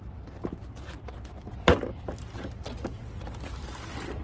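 A cardboard box being cut open with scissors and unpacked: scattered taps, rustles and clicks, with one sharp knock about one and a half seconds in.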